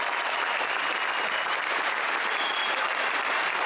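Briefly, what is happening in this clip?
Large concert audience applauding steadily at the close of an orchestral piece.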